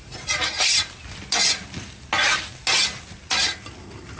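Metal spatula scraping across a Blackstone griddle's steel top, about five separate strokes roughly two-thirds of a second apart, as seasoned potato wedges are tossed and scooped up.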